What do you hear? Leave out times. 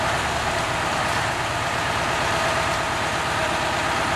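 Heavy diesel engine of a truck crane running under load while it hoists.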